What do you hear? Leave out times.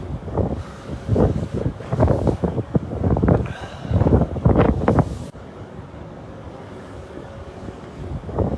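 Wind buffeting a phone microphone in loud, rough gusts over a steady low background rumble.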